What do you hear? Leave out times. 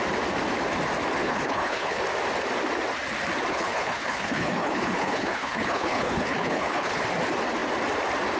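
The Lower Deschutes River flowing: a steady, faint rush of moving water.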